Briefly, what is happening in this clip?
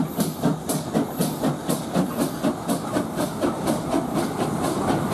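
GWR 5700 class pannier tank locomotive working a goods train past.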